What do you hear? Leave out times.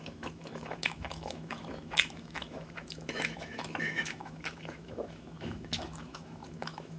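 Close-miked eating of fettuccine in cream sauce: wet chewing with many sharp mouth clicks and smacks.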